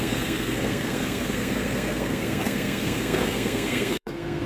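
A steady engine-like drone, as of an engine idling. It cuts off abruptly just past four seconds in, and a fainter steady hum with one held tone follows.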